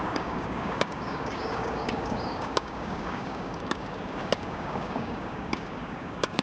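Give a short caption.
Tennis balls struck by a racket and bouncing on an outdoor hard court.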